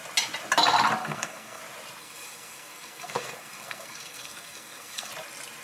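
Hot water running steadily from a kitchen tap into a stainless steel sink as glass and metal bowls are rinsed under it, with a louder splash about half a second in and a shorter one near the middle.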